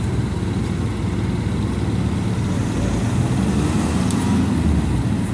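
Steady low background rumble, with one faint click about four seconds in.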